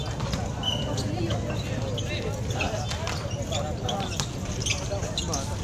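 Basketball bouncing on an outdoor concrete court during a game, with short sharp impacts scattered through, under steady chatter and shouts from the watching crowd.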